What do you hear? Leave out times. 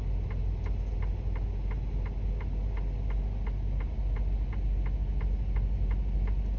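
Semi-truck's diesel engine running, heard inside the cab.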